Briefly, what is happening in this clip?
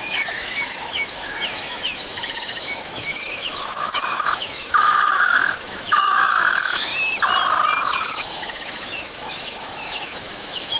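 Bushveld ambience: an insect's high trill, steady and fast-pulsing.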